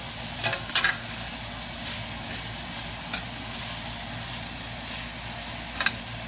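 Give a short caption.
Ground beef, diced onion and carrot sizzling steadily as they brown in a stainless steel pan, with a spatula scraping and clicking against the pan a few times as it stirs and breaks up the meat.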